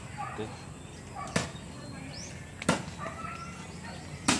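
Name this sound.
knocking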